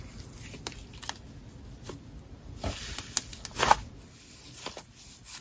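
Wet icee slime packed with snow being squished by hand: scattered crackly sizzles and small pops, with a louder cluster of crackles about two and a half to three and a half seconds in.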